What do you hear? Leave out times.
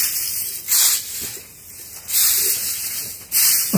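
Long-handled hand rake dragged through dry cut hay.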